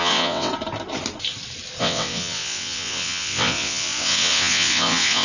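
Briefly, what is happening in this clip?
Stir-frying in a black iron wok: hot oil sizzling loudly while a metal spatula scrapes and knocks against the pan.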